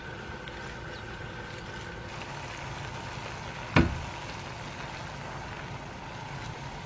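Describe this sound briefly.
Kitchen water sounds while somen noodles are cooked.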